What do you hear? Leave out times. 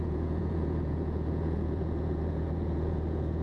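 Single-engine light aircraft's piston engine and propeller heard from inside the cockpit in level flight: a steady low drone with a rush of air over it, unchanging in pitch and level.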